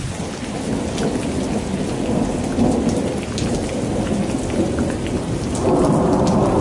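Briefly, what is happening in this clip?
Thunderstorm: steady rain with fine drop patter, under repeated rolls of thunder that swell and fade.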